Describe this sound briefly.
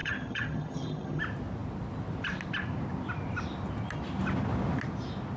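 American robin giving short, sharp calls in quick runs of four to six notes, repeated several times.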